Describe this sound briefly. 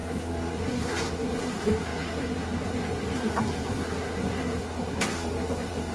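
A metal spatula scraping and knocking against an iron kadai as grated carrot and khoa are stirred together, with scattered sharp clicks over a steady low hum.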